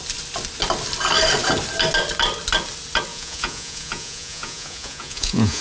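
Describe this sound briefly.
Arugula sizzling in olive oil in a skillet as it wilts, tossed with metal tongs that click and scrape against the pan many times.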